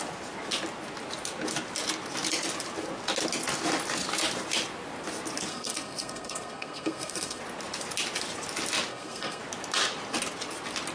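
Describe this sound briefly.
Hands working on a laptop's LCD panel: irregular small clicks, taps and rustles of plastic, thin metal and cables being handled.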